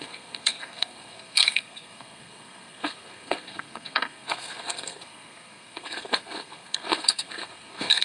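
Sharp metallic clicks and light rattles from a bolt-action hunting rifle being handled and reloaded between shots, with louder clicks about one and a half seconds in and near the end.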